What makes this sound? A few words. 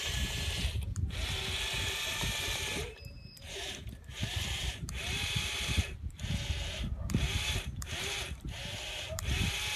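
electric motor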